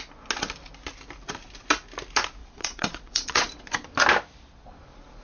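Plastic lure packaging crinkling and clicking as it is handled: a dozen or so irregular sharp ticks, with a longer rustle about four seconds in.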